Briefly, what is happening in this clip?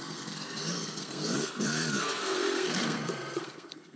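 Two-stroke dirt bike engine revving in quick bursts.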